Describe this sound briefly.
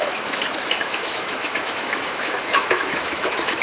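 A steady rush of flowing river water, with a few isolated clicks.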